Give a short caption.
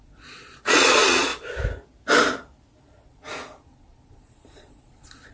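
A man breathing hard, out of breath after a set of dumbbell arm exercises: about five heavy breaths.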